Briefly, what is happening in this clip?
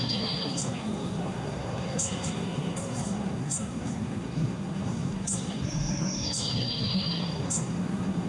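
Birdsong: sharp high chirps and a short buzzy trill.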